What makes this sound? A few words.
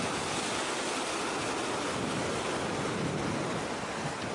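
waves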